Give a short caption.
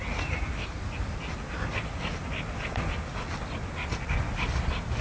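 A dog panting faintly.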